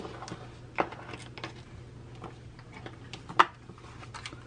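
Small hard plastic clicks and taps of doll-sized toy food being packed into a miniature plastic lunchbox, with the lid pressed down on it; two sharper clacks stand out, about a second in and near the end.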